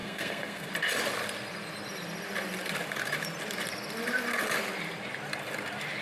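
Forklift engine running steadily, with clattering metal knocks about a second in and again at about four and a half seconds, plus a few lighter clicks.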